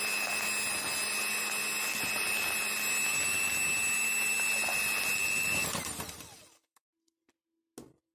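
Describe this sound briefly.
Electric hand mixer running steadily, its beaters working a crumbly flour, sugar and egg mix in a plastic bowl, with a high motor whine.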